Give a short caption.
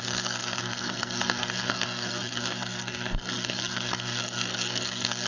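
Stick welder arc crackling as electrodes are burned in two welding runs.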